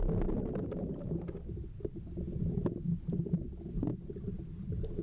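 Muffled underwater sound of a camera held under the water of a swimming pool: a dull low rumble and churning of water, with a few sharper pops about two and a half and three and a half seconds in.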